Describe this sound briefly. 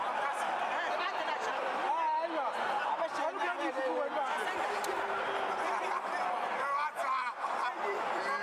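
Stadium crowd of many voices talking and calling out at once, a steady babble with no single voice leading.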